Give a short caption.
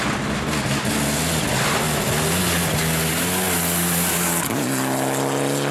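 Mitsubishi Lancer Evolution rally car engine running hard at speed, its note rising and falling with throttle and gears.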